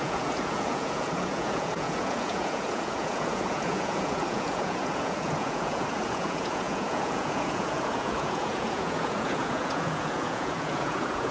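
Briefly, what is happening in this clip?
Stream water running over rocks, a steady rushing with no change.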